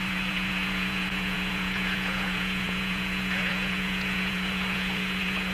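Steady hiss with a low hum on the Apollo 14 air-to-ground radio link, an open channel between transmissions.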